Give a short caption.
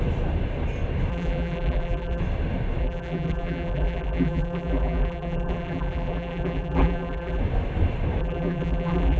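Passenger train running on rails, heard from inside the carriage: a steady low rumble of wheels and car body.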